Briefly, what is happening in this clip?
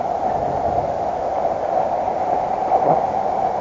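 Steady rush of a shallow river running over stones.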